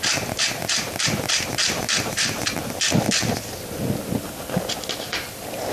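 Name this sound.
plastic container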